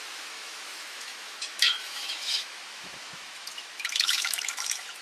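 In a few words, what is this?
pouring soup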